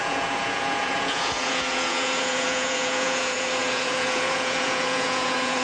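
Shopsmith Mark V running as a shaper with a steady motor whine, its round-over cutter shaping the edge of a wooden door-frame piece as it is fed along the fence.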